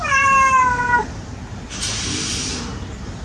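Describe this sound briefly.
Domestic cat meowing.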